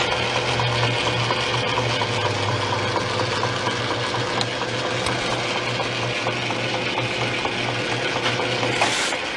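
Atlas 10-inch metal lathe running slowly with a boring bar in a cast-iron motorcycle cylinder: a steady motor and gear hum. The hum drops away about eight and a half seconds in.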